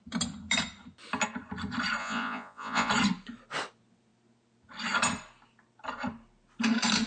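A series of metal scraping strokes, each under a second with short pauses between: a hand reamer being turned through a new kingpin bushing in an early Ford spindle.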